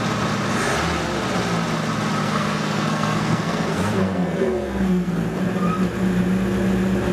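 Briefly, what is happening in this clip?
Four-cylinder Chevrolet Chevette engine in a 1928 Willys Whippet running.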